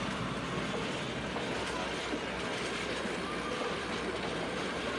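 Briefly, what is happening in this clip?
Streamlined passenger cars of a diesel-hauled excursion train rolling slowly past, a steady rumble of wheels on rail with a low steady hum underneath.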